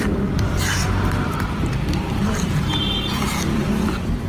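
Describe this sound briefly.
A metal fork stirring flour and liquid into a batter in a bowl.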